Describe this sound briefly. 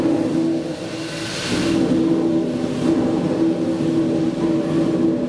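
The 1905 Davy Brothers three-cylinder single-expansion reversing steam engine running under steam, with a steady rumble from its cylinders and motion.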